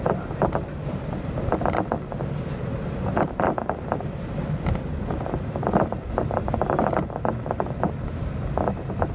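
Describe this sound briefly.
Inside a diesel railcar rolling slowly through a station.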